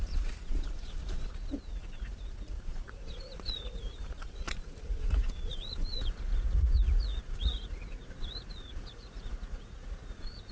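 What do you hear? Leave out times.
Small birds chirping: many short, quick high notes repeating throughout, over a low rumble that swells a few times.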